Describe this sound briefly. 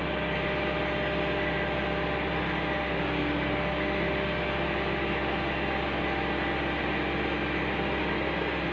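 Walking excavator's diesel engine running steadily at a constant speed while its hydraulics hold the machine raised on its boom and wheeled legs.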